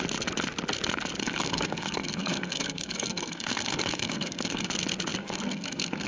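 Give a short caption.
Mountain bike ridden over a bumpy dirt trail: continuous rattling and clattering over the rough ground, with tyre and wind noise.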